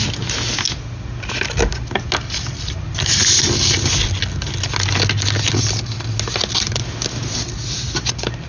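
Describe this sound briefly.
A sheet of white paper being folded and creased by hand: irregular crinkles and rustles as fingers press and slide along the folds, with brief pauses between.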